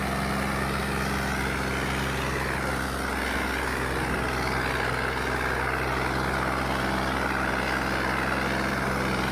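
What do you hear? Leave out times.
John Deere 5210 tractor's three-cylinder diesel engine running at a steady pitch under heavy load, pulling a disc harrow.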